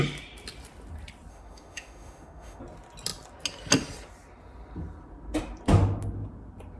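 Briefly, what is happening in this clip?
Chopsticks and tableware tapping and clinking against dishes, a scatter of small clicks with three louder knocks.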